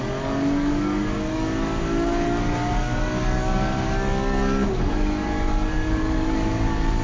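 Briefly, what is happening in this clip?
Track car's engine heard from inside the cabin, pulling hard with the revs climbing.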